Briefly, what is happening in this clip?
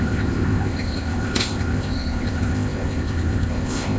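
Aquarium sponge filters bubbling steadily as air streams up their lift tubes, over a steady low hum.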